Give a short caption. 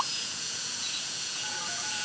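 Mobile phone keypad dialing tones.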